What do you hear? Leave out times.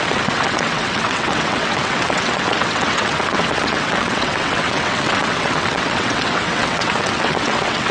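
Steady rain falling, made up of many separate drop hits at an even level.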